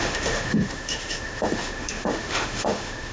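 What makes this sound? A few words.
knocks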